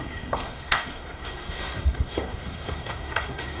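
Room noise: scattered light clicks and knocks, the sharpest about a second in, over a steady low hum.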